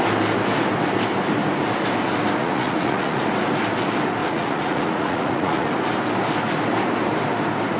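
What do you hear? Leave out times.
Steady rushing noise with a soft, irregular scratchy scrubbing on top: hands working shampoo lather into a person's hair at a salon wash basin.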